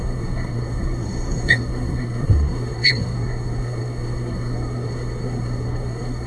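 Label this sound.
bird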